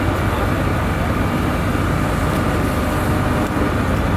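Steady engine noise: an unbroken low rumble under a constant hum.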